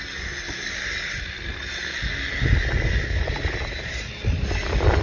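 Wind rumbling on the microphone over a steady outdoor hiss, ending abruptly near the end.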